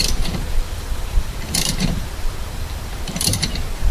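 Handling noises from hands working a windshield washer hose onto a wiper arm: three short scratchy rustles about a second and a half apart, over a low rumble.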